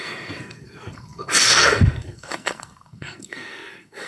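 Heavy, panting breaths of a hiker climbing steep stone steps close to the microphone, with one loud puff about one and a half seconds in and a thump just after it.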